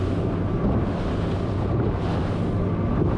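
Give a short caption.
Outboard-powered bay boat running at speed through light chop: a steady engine drone under wind rushing over the microphone and water spraying off the hull.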